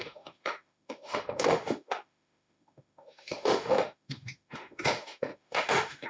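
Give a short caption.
Crinkling of a trading-card box's plastic wrapping and packaging as it is pulled off by hand, in irregular crackly bursts with short pauses.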